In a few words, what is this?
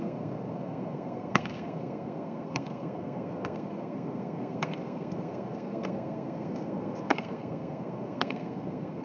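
basketball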